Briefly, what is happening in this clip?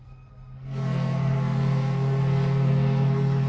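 A deep steam whistle blowing, most likely from a riverboat.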